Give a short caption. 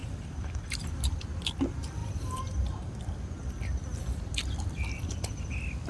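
A person chewing food with the mouth close to the microphone, eating grilled fish and boiled vegetables by hand: irregular sharp clicks and smacks, over a steady low background rumble.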